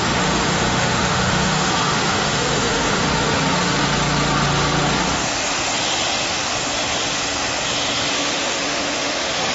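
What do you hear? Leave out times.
Electric concrete joint saw and its dust vacuum running steadily while a floor joint is cut open, a constant mechanical hum and hiss.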